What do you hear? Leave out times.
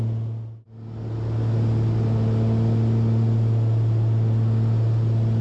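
Cabin drone of a Piper PA-31's twin piston engines and propellers in cruise: a loud, steady low hum with overtones that pulse in a slow beat.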